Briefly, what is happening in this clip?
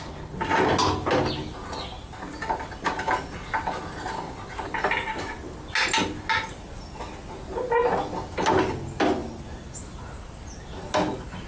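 Irregular metallic clinks and knocks from hand work on a table saw's motor mount: a V-belt being fitted and the mounting bolts tightened with a wrench against the cast-iron cabinet and steel bracket.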